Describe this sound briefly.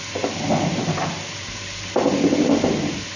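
Chopped onions frying in melting butter and oil in a stainless steel stockpot, sizzling steadily, with three short, louder bouts of stirring and clatter from the pot.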